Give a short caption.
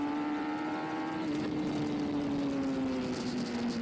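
Kawasaki ZX-10R's inline-four engine heard on board while riding, its pitch rising and falling with the throttle.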